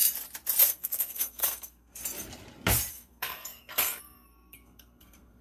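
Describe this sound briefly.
Ceramic plate and metal fork clinking and clattering against a stone countertop.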